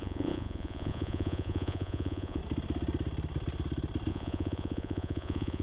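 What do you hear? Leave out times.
Dirt bike engine running hard on a trail ride, revving up and easing off several times as the throttle is worked.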